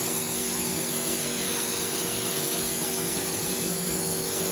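Mortar spraying machine running steadily: a constant motor hum under the hiss of air-blown mortar leaving the spray gun.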